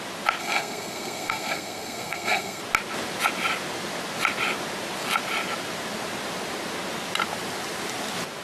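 Knife slicing a green chili pepper on a wooden cutting board: about eight sharp knocks of the blade against the board, roughly one a second and unevenly spaced, stopping a couple of seconds before the end.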